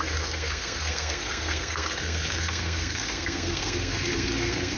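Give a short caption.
Chalice Well spring water steadily trickling and splashing down red iron-stained stone steps into a shallow basin, with small drips and splashes ticking through it.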